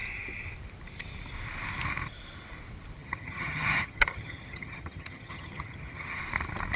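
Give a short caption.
Small waves lapping against a plastic sit-on-top kayak's hull, with scattered clicks, knocks and rustles as a fish stringer and gear are handled on board.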